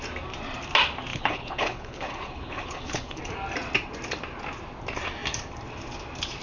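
Large plastic squeeze bottle of barbecue sauce squeezed upside down over chicken wings in a bowl: a run of irregular crackles and clicks as the thick sauce and air spurt out. The loudest comes about half a second in.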